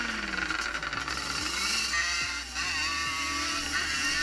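Yamaha Banshee 350's two-stroke twin engine with Toomey T5 expansion-chamber pipes, revving up and down as the quad rides a rough trail, heard from a camera mounted on the quad. Its pitch drops at the start, then rises and falls several times.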